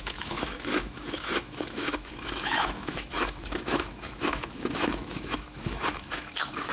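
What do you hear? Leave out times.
Refrozen humidifier frost being bitten and chewed: a dense, continuous run of crisp, sharp crunches close to the microphone.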